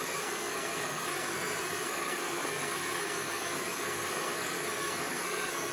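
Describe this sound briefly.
Bosch MultiTalent 3 MCM3200 food processor's 800 W motor running its blender jug on speed 2, whirring steadily as it purées mango with yogurt and milk.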